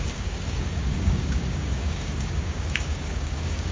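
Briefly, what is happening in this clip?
Heavy rain falling steadily on the street and nearby surfaces.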